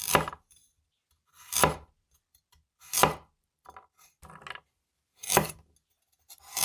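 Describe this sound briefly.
Stainless-steel vegetable cleaver (Winco KC-401) chopping a carrot into round slices on a wooden cutting board.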